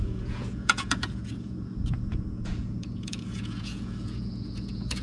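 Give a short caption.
Oil dipstick being pulled from its tube on the Kawasaki Mule Pro FXT engine and handled: scattered light clicks, scrapes and short metal rattles.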